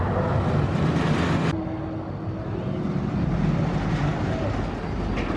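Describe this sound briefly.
Arrow Dynamics mine train roller coaster train running along its steel track, a steady rumble.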